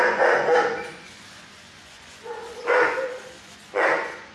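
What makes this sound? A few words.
dog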